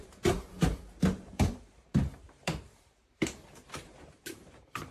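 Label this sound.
footsteps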